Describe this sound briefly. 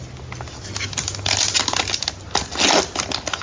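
Foil wrapper of a Panini Prizm basketball card pack being torn open and crinkled by gloved hands.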